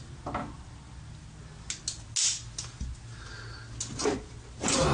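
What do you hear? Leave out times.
Scattered plastic clicks and knocks as the washer fluid tank of a 1983 Porsche 911SC and its hose and wiring fittings are worked loose by hand.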